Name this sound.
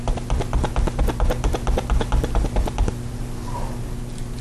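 palette knife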